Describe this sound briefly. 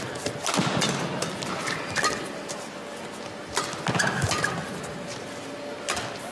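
Badminton rally: rackets striking a feathered shuttlecock, about eight sharp cracks at uneven intervals, with shoe squeaks and footwork on the court floor between hits.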